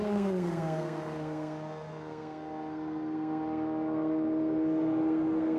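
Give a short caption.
GTE-class race cars running at speed, their engine notes held high and gliding down in pitch several times.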